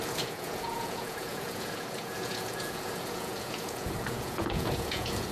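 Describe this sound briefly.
Shower water spraying and pattering, a soft even hiss, under a faint held tone from the film score.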